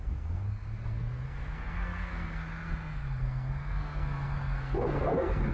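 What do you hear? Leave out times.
An off-road vehicle's engine revving under a low rumble.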